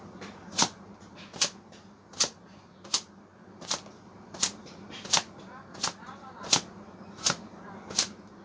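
A cotton towel slapped against long wet hair to dry it: a steady run of about a dozen sharp slaps, one roughly every three-quarters of a second.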